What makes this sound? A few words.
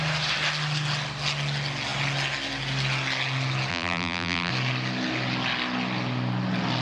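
aircraft engine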